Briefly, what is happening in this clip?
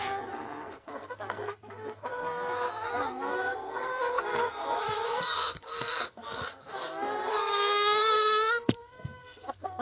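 A flock of chickens clucking and calling continuously, with a few longer drawn-out calls among the clucks.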